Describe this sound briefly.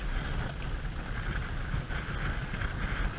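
Wind buffeting the camera microphone over the rush of water along the hulls of a Hobie Cat catamaran under sail.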